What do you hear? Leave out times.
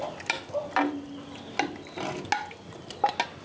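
A spatula scraping and clinking against an earthenware bowl as chunks of raw pork are scraped out into a clay pot of water, with irregular sharp knocks throughout.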